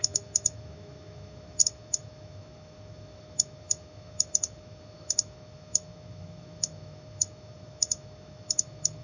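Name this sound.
Geiger counter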